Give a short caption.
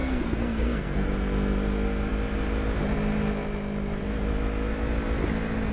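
2020 Yamaha MT-03's parallel-twin engine under way, heard from the rider's seat. It runs steadily with two brief breaks at gear changes.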